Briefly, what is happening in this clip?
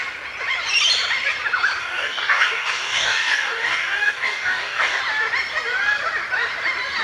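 Many birds chattering and calling at once, a dense continuous din of short calls with sharper ones standing out.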